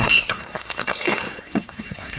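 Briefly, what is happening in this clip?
Metal-on-metal knocks and scraping as a front brake caliper is worked loose and pulled off the disc.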